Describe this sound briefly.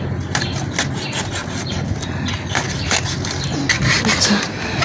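Kitchen knife cutting through catfish on a perforated stainless-steel steamer plate: irregular sharp clicks and taps as the blade strikes the metal plate.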